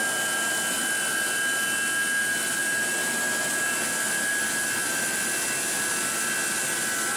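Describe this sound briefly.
Steady machinery noise of a pipe-forming plant around a hydraulic JCO press: an even hiss with a steady high whine and no knocks.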